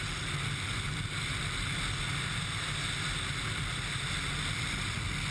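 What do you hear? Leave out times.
Chopper-style motorcycle riding along at a steady speed: a loud, even rush of engine and wind noise that holds without change.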